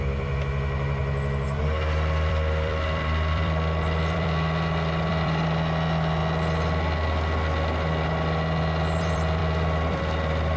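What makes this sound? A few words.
tow truck winch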